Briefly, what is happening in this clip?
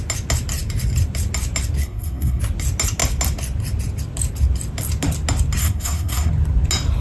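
Steel palette knife scraping, mixing and spreading thick paint on a smooth surface.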